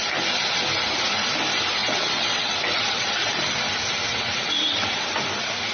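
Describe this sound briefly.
Potato cubes and onion-tomato masala sizzling in oil in a non-stick kadhai while a steel spatula stirs them, with a few sharp clicks and scrapes of the spatula against the pan.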